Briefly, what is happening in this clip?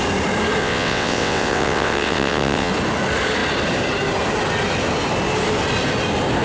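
Freight train's empty double-stack intermodal well cars rolling past, with steady wheel rumble and clatter over the rail and a faint high wheel squeal.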